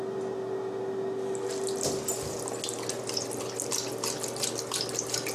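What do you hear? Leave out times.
Bathroom faucet running while a German Shorthaired Pointer laps water straight from the stream, with quick wet splashes and clicks.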